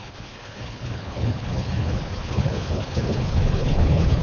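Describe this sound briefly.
Thunderstorm: steady rain with rolling thunder.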